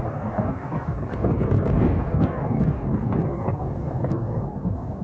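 Rolling thunder: a deep, loud rumble that swells about one and a half seconds in and eases toward the end, with a few sharp crackles.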